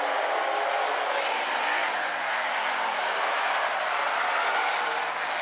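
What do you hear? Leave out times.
Several street stock race cars running at speed on an oval track, their engines blending into a steady drone with shifting pitch as the cars go by.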